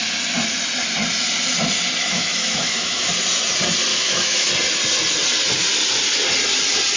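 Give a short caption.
Metropolitan Railway steam tank locomotive No. 1 coming slowly into the platform.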